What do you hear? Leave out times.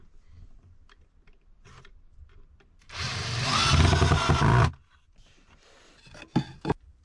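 Cordless drill driving screws into wooden door boards in five short bursts.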